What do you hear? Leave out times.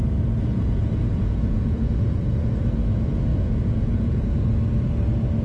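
Jet airliner's turbofan engines at takeoff thrust, heard from inside the cabin as a steady, loud rumble with a constant hum through liftoff and the initial climb.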